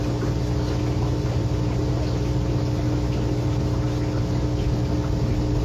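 Steady electrical hum with a few fixed tones over a low even room noise, with a few faint ticks.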